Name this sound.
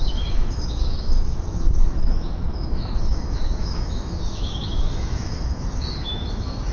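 wind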